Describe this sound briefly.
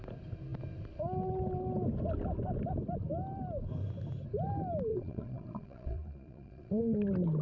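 Muffled underwater sound of scuba diving: regulator breathing and rushing exhaust bubbles.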